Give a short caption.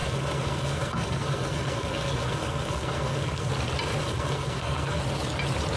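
Vegetables and coconut milk sizzling in a wok while a wooden spatula stirs them. There are scattered light knocks and scrapes of the spatula against the pan.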